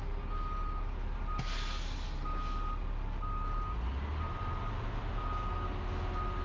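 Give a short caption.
Concrete mixer truck's diesel engine running.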